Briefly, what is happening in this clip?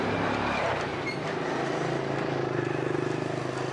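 An engine running.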